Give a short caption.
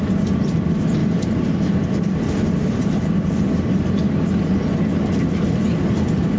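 Steady low rumble inside the cabin of an Airbus A350-1000 taxiing, its Rolls-Royce Trent XWB engines at low taxi power, with a faint steady whine above the rumble.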